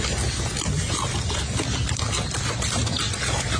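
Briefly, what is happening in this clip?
Golden snub-nosed monkeys chewing apple pieces up close: irregular crunching and smacking clicks over a steady low rumble.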